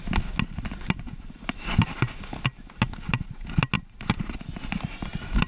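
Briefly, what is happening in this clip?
Detection dog's claws and paws clicking and knocking on a hard floor as it moves quickly among luggage, in irregular sharp clicks with a low rumble under them.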